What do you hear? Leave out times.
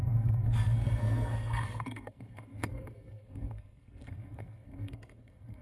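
Loud, steady rumble of wind and road vibration on a handlebar-mounted GoPro Hero 2 as a bicycle rides over wet pavement.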